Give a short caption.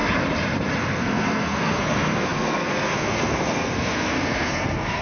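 Boeing 737 twin-jet airliner passing low overhead on landing approach.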